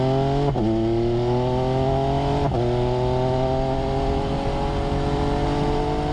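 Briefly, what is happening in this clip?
MV Agusta F3's inline three-cylinder engine, fitted with Termignoni race headers, accelerating up through the gears.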